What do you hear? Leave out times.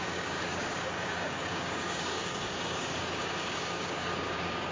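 Sharp metallic clicks as flare cartridges are pushed by hand into a Ka-52 helicopter's countermeasures dispenser.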